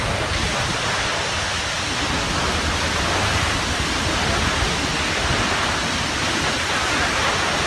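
Tall waterfall plunging down a cliff into the water below: a steady, unbroken rush of falling water.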